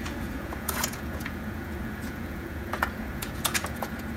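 Scattered light taps and clicks of pigeons pecking and scuffling on a stone window ledge over a low steady hum.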